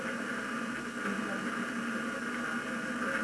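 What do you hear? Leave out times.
Steady hiss with a low hum underneath: the background noise of an old, copied video recording, with no speech.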